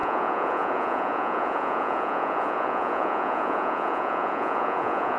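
Steady, loud hiss of FM receiver static from an 11-metre CB radio's speaker, with no voice coming through it: the radio is listening on 26.825 MHz for a weak skip station.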